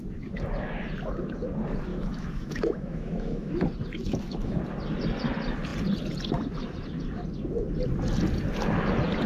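Small rowboat being moved through the water: splashing and dripping from the oars, with a few sharp knocks, growing louder over the last few seconds.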